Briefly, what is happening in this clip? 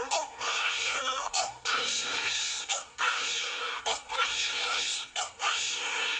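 Newborn baby crying.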